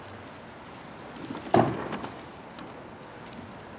Soundscapes > Urban
A roofing crew hammering on plastic covering on the roof directly next to my windows. Various neighborhood traffic and activities can also be heard.
loud, hammer, bang, field-recording, urban